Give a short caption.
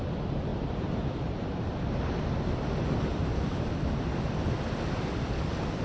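Sea waves washing on the shore, with wind: a steady rushing that slowly swells and eases.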